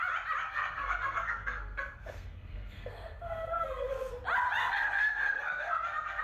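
A group of women laughing hard together in rapid, high-pitched peals. The laughter dies down about two seconds in, then breaks out loudly again about four and a half seconds in.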